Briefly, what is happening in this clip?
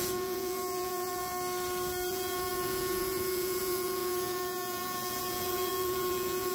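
CNC router spindle whining steadily at about 18,000 rpm while a carbide end mill takes a heavy adaptive roughing cut in aluminium, over a constant hiss of the air blast at the tool.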